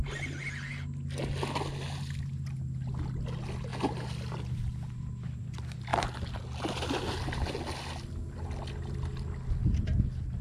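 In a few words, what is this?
water splashing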